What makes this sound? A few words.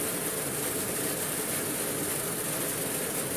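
vibratory screener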